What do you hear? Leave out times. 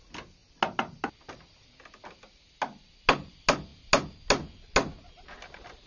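Claw hammer driving nails into wooden framing.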